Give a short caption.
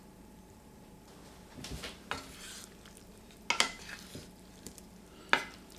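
A utensil stirring beef and vegetables in a stainless steel sauté pan.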